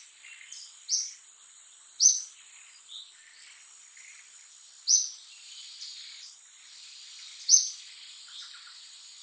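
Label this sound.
bird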